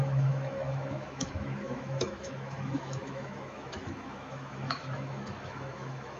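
Scattered keystroke clicks on a computer keyboard, a few separate taps over several seconds, over a low steady hum that is loudest in the first second.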